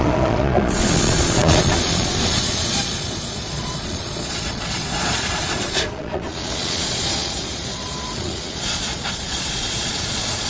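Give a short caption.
Fiber laser cutting head cutting sheet metal.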